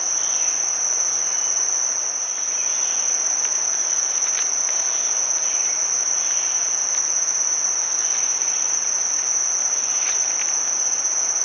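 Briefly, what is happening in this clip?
Crickets calling in a steady, continuous high-pitched chorus, with faint scattered softer chirps underneath.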